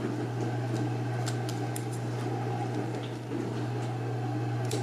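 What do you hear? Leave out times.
Light, irregular clicks and ticks of fingers working a laptop display ribbon cable into the connector on the back of a replacement LCD panel, over a steady low hum.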